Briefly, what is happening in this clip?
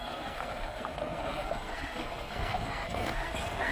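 A pair of Ongole bulls hauling a wooden bullock cart through a shallow river: irregular splashing and knocking of hooves and cart wheels in the water.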